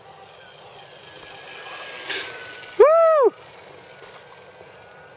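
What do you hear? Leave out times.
The electric motor and propeller of a Parkzone Corsair RC plane, swelling as the model passes low overhead. Right after, someone gives a loud, short whoop that rises and falls in pitch.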